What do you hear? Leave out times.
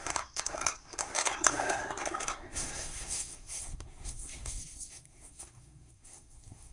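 Plastic crinkling and rustling from a small grease container squeezed and handled by hand while the sewing machine's gears are greased, with irregular light clicks.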